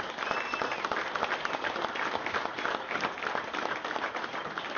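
A crowd applauding: many people clapping at once, loud and steady.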